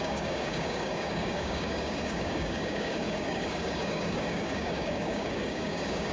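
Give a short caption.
Freight train of tank cars rolling past close by: a steady, loud rumble and clatter of steel wheels on the rails that does not let up.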